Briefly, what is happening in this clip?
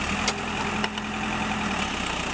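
The four-cylinder diesel engine of a 2003 Case 590 Super M backhoe idling steadily.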